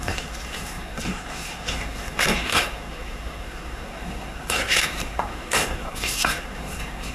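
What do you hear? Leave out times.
Stiff oracle cards handled and flipped one by one.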